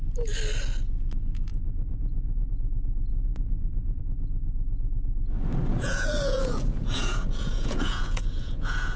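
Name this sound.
gasping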